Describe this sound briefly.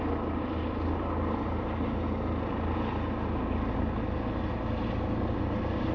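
Medical helicopter coming in to land: a loud, steady rotor beat with a fast low flutter under a steady engine whine.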